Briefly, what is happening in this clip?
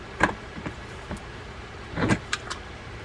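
Scattered light clicks and taps of small metal reel parts being handled, as the stuck keyed drag washers and main gear are worked off the gear stack of a Daiwa Saltist conventional fishing reel.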